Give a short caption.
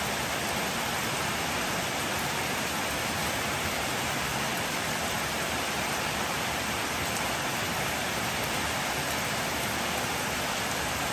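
Heavy rain falling steadily on a wet street, an even unbroken hiss.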